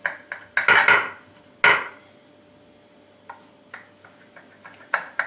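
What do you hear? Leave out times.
A knife slicing through a baked sponge cake in a glass baking dish, the blade scraping and knocking against the glass bottom in irregular strokes.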